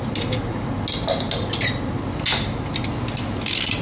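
Hand cutters clicking and snipping as cable-tie ends are trimmed, with light knocks of the tool; the loudest click comes about halfway through and a quick run of clicks near the end, over a steady low hum.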